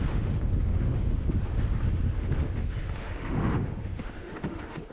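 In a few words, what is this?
wind noise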